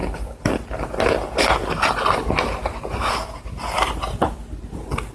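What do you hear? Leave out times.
Small cardboard box being opened by hand, with a run of crackles and snaps from the flap and packaging.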